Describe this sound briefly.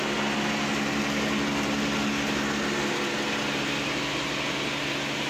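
Woodmaster planer/moulder running steadily as a board feeds through it and is cut to a crown moulding profile: a continuous motor hum with a strong cutting hiss.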